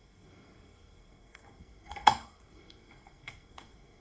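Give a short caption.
Schubert DRV mechanical calculator being worked by hand.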